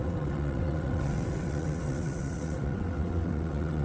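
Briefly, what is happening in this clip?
Diesel engine of a Kubota DC-105X combine harvester running steadily as the machine crawls forward on its tracks.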